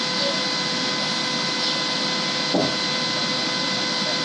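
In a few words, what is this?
background hum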